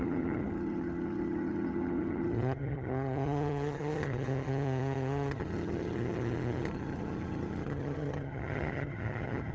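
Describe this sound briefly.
Exhaust of an Alfa Romeo Giulia Quadrifoglio's Ferrari-derived 2.9-litre twin-turbo V6, heard from the rear of the car.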